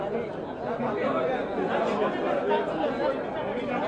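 Overlapping chatter of many voices talking at once, with no single speaker standing out.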